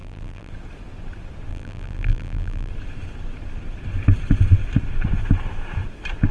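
Mountain bike descending a dirt trail strewn with dry leaves and stones, its tyres rolling with a steady rumble. Past the middle comes a quick run of knocks and clatter as the bike hits bumps, then one more knock near the end.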